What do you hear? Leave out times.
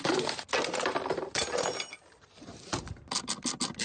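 Busy clatter of knocks, thumps and scrapes as wooden battens, buckets and other junk are handled and moved about inside a dirty van's rear cabin, and its seat fittings are worked on with hand tools. The handling sounds come fast and unevenly.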